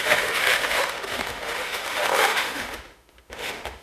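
Inflated latex balloons rubbing against each other as a small twisted-balloon beak is tied onto a Quick Link balloon, a crinkly handling sound with a short break about three seconds in.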